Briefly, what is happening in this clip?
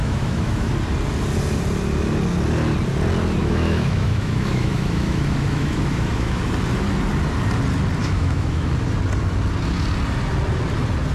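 Steady road traffic noise, with a continuous low rumble of passing vehicles.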